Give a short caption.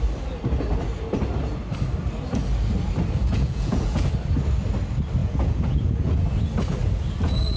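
Passenger train running on the track: a steady rumble with irregular clacks of the wheels over the rails.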